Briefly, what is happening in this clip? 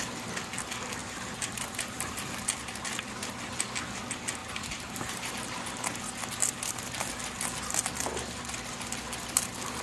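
A group of guinea pigs chewing hay and fresh leafy greens: faint, quick, overlapping crunching clicks with the odd louder crunch.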